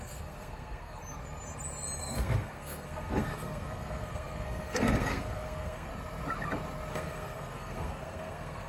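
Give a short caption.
Automated side-loader garbage truck (a Labrie Automizer) running on its diesel, with sharp air-brake hisses and knocks as it stops at the carts.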